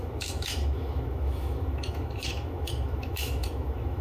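A small screwdriver turning a screw into the plastic housing of a foaming soap dispenser: a string of irregular, sharp clicks as the tip works the screw head. A steady low hum sits underneath.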